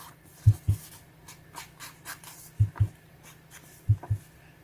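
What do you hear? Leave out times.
Hands working paper on a craft table: scattered soft taps, rubbing and rustling, with a few dull knocks.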